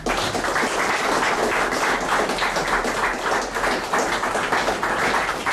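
Audience applauding: dense, steady clapping that starts suddenly under half a second in, right after a speech ends.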